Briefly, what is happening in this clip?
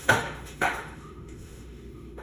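Three sharp clinks of hard kitchen items knocked together at the sink, each with a brief ring.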